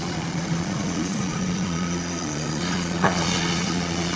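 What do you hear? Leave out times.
LiuGong 926E hydraulic excavator's diesel engine running steadily under working load.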